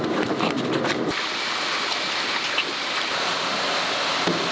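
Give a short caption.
Running and splashing water at an eel farm, a steady hiss that changes character between clips.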